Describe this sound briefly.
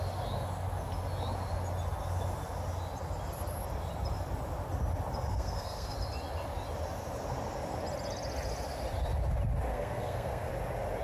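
Outdoor ambience.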